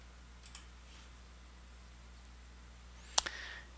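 Computer clicks over a low steady hum: a faint click or two just under a second in, and a sharper click at about three and a half seconds.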